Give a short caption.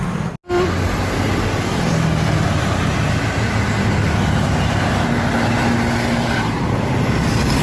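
Road traffic passing close by: a steady mix of car engine hum and tyre noise.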